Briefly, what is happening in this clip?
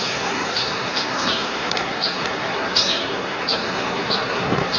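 Small birds chirping.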